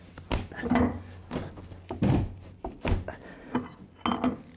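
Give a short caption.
Metal clinks and knocks of a wrench working the nut of a steel screw jack set in a log post, to lower the roof cornice of a log building.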